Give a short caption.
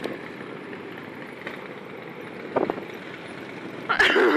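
Steady engine and tyre noise of police patrol cars rolling slowly past, with a few light knocks.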